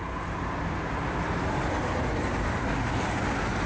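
Motor vehicle noise: a steady low engine rumble with road hiss that slowly grows louder.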